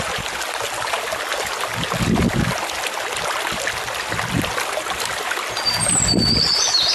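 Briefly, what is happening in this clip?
Outdoor ambience: a steady even hiss.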